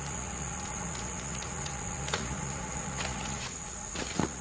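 Truck engine running under load as it pulls on a partly cut tree, its low hum changing as it eases off about three and a half seconds in. Insects buzz steadily behind it. A sharp knock comes about two seconds in and a louder thump near the end.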